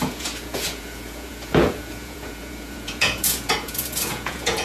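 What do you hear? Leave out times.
Plastic clothes hangers clacking against each other and the wire shelf rail as they are taken down.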